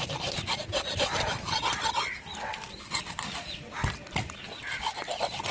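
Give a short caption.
A long curved knife being pressed and worked through a large fish on a wooden log chopping block: scraping and rubbing of the blade through flesh and bone, with a few sharp knocks where the blade strikes the wood.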